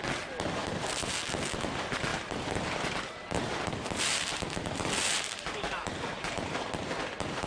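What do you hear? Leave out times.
Strings of firecrackers going off continuously: dense, rapid cracks and pops with no let-up.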